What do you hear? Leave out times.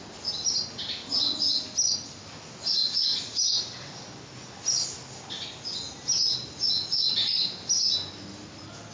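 Small birds chirping.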